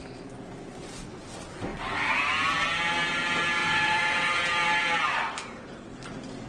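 Hotel elevator running: a whine from its drive rises in pitch as the car starts moving about two seconds in, holds steady for a few seconds, then falls away as the car slows and stops, over a steady low hum.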